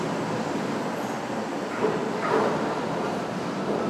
Piccadilly Train Station
Recording of a Tram inside Picadilly Train Station